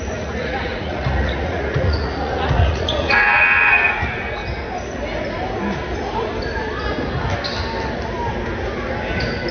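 A basketball bounced on a hardwood gym floor about three times, then a loud, steady pitched tone lasting under a second, over a gym full of background chatter.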